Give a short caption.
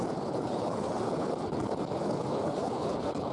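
Strong wind buffeting the microphone over the steady rush of rough North Sea surf breaking on the shore.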